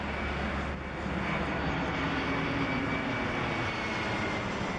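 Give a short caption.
Airbus A320-214 jet airliner on landing approach with gear down, its CFM56 turbofan engines giving a steady broad jet noise as it flies overhead.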